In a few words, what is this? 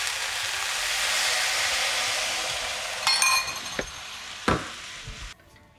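frying pan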